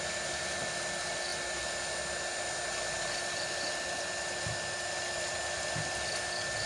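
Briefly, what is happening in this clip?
Small handheld craft heat gun (heat tool) running steadily, its fan blowing hot air: an even rushing noise with a faint steady whine. It is being used to shrink a plain plastic bag tight around a small box as a seal.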